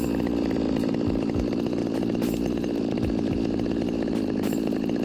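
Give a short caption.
Stihl chainsaw running steadily at high revs.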